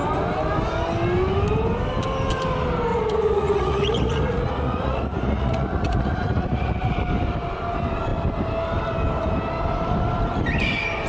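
Electric go-kart motor whining, its pitch rising and falling as the kart speeds up and slows through the corners, over a steady low rumble. Near the end a second, higher whine comes in and the main whine drops in pitch.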